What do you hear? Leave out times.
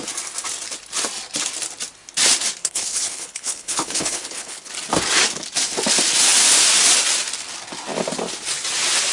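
Thin plastic wrapping bag crinkling and rustling in irregular bursts as a boxed figure is handled and slid out of it.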